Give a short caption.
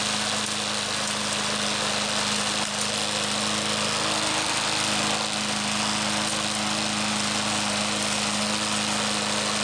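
Troy-Bilt walk-behind gas lawn mower running steadily while cutting and mulching grass, a constant engine drone with a steady low hum.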